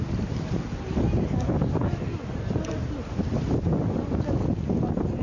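Wind buffeting the camera microphone, heard as a steady, uneven low rumble, with faint voices under it.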